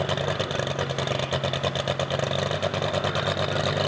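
John Deere super stock pulling tractor's turbocharged diesel engine running at a steady pitch while hooked to the sled, with a rapid even firing pulse.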